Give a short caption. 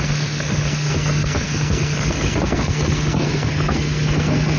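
A boat's motor running with a steady low hum, under heavy wind buffeting on the microphone and rushing water.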